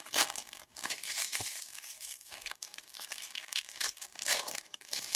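Foil trading-card pack wrappers being torn open and crinkled by hand: an irregular crackling rustle with a few sharper, louder crinkles.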